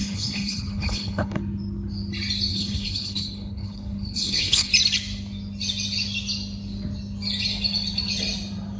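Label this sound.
lovebird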